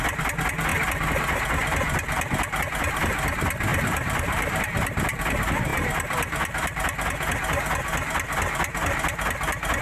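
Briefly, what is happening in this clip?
Small wooden fishing boat's engine running steadily, with a fast, even chugging.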